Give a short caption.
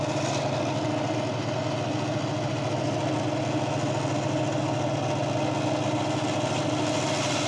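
Gryphon diamond bandsaw running with a steady motor hum while its blade cuts through a piece of Lobophyllia coral skeleton, with a hiss over the hum that rises and falls as the piece is fed through.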